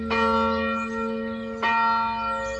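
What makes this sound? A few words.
church bell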